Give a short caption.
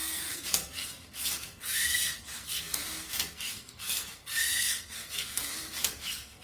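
LEGO Mindstorms EV3 MindCuber robot working a Rubik's cube.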